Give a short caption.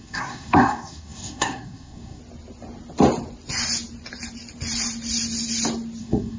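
Handling sounds of rolling out fondant on a marble board: scattered knocks as a plastic rolling pin and a sugar container are set down on the stone.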